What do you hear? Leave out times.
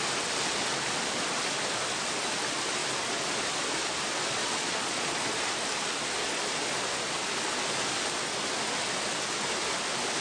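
Small mountain creek cascading over boulders: a steady, even rush of white water, brighter and hissier than it is deep.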